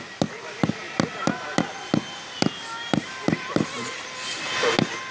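Rubber mallet tapping a concrete floor tile down into its bed of wet mortar: a run of short knocks, about three a second, pausing about four seconds in and resuming with two more knocks near the end.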